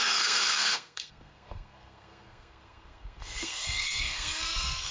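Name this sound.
power drill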